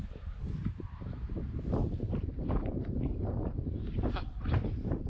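Wind buffeting the microphone in a steady low rumble, with scattered scuffs and rustles from about one and a half seconds in.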